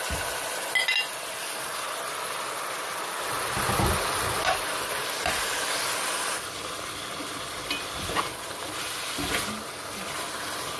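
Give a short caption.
Raw chicken fillets sizzling in hot oil with fried chopped onion while a spoon stirs them. A steady frying hiss runs under several sharp clinks of the spoon against the pan.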